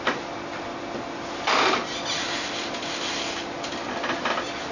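Clothing rustling as a jacket is pulled off and handled, with a faint click near the start and one short, louder rustle about one and a half seconds in.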